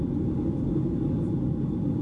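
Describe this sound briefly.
Steady cabin rumble of a Boeing 737-800 in flight, heard from a window seat behind the wing: the CFM56-7B engines and airflow give an even low roar, with a faint high steady whine above it.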